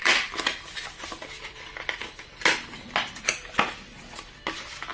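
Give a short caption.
Cardboard packaging being handled and opened: a series of short scrapes and rustles as the card box is slid apart and its flaps unfolded.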